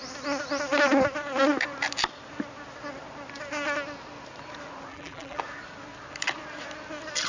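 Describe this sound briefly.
Knife chopping on a wooden cutting board in scattered sharp clicks.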